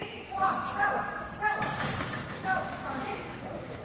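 Indistinct voices of people talking in a large indoor hall, with a sharp knock a little before the middle.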